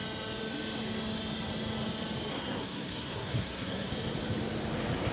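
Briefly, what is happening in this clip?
Vehicle engine running, heard from inside the cab: a steady hum with a few faint high steady tones.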